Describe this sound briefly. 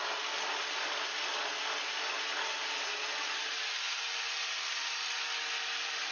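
A few light clicks and knocks.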